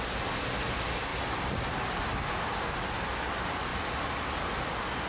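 Steady city street traffic noise: an even rumble and hiss of road vehicles, swelling slightly about one and a half seconds in.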